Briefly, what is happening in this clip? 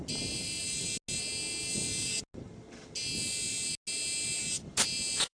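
Cordless split-end remover's small motor whining at a high pitch as hair is passed through its trimming head.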